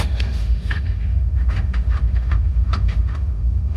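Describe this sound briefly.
Small scattered metallic clicks and taps from turning the screws on the back of a desktop PC tower case and handling the case, over a steady low hum.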